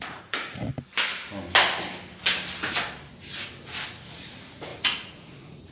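Kissing: about ten short, wet lip smacks at irregular intervals, with brief gaps between them.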